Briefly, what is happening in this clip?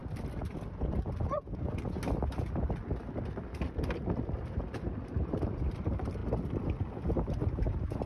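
Golf cart rolling over a wooden plank bridge: its tyres knock and clatter irregularly over the deck boards under a steady rumble. Wind buffets the microphone.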